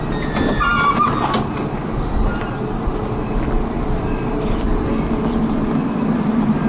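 Tvärbanan light-rail tram running on its track, a steady low rumble. About half a second in come a few sharp knocks and a brief wavering squeal.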